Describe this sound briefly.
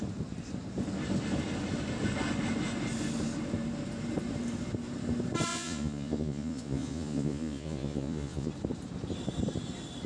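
Bus engine running as the bus drives along.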